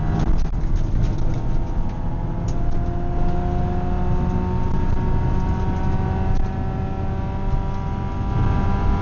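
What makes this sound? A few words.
rally car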